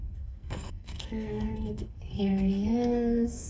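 A woman humming two short phrases, the second louder, with a rustle and scrape about half a second in as a photocard is slid out of a taped plastic toploader.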